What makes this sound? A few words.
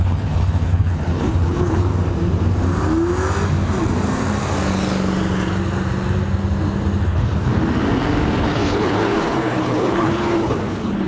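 car engine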